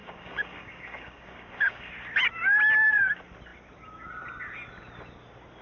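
Animal calls: a few short sharp cries, then about two and a half seconds in one loud pitched call that arches up and down for over half a second, and later a fainter, flat-pitched call.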